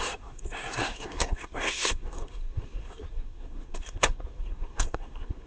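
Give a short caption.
Close-miked biting and chewing of grilled sausage and chicken off skewers: crunching, with many sharp wet mouth clicks.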